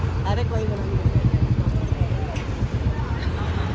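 Steady low rumble of road traffic, buses and motorbikes passing, a little louder about a second in, with a short exclamation over it.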